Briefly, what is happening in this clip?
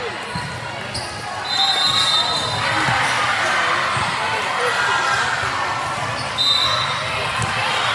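Sound of a volleyball match in a large echoing gym: voices of players and spectators, irregular ball hits and thuds on the court, and a few short high-pitched tones.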